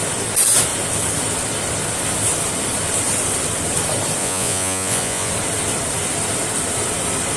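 Steady background hum in a small room, with one short sharp noise about half a second in.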